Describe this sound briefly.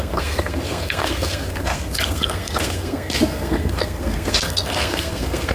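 Eating with the hands: fingers kneading fried rice and chicken curry with wet squishing, chewing and lip-smacking clicks, over a steady low hum.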